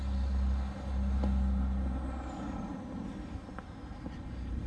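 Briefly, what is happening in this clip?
Heavy steady low rumble outdoors.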